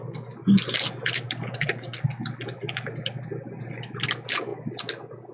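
Plastic nail polish swatch sticks clicking against each other and the metal swatch ring as they are pushed along it: a quick, irregular run of light clicks, the sharpest about half a second in.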